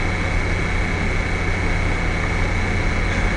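Steady low hum and hiss with a thin high-pitched whine; a man's voice begins a word at the very end.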